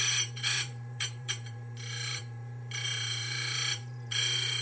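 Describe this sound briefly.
Simington 451c chain grinder running with a steady motor hum. Its grinding stone is being dressed.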